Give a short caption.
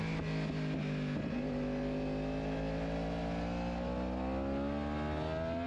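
Yamaha YZF-R1 sportbike's inline-four engine at full race pace, the revs climbing hard on the throttle and dropping sharply on braking and downshifts, over and over through a sequence of corners.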